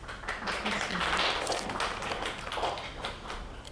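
A small group of people clapping, building to a peak about a second in and dying away near the end.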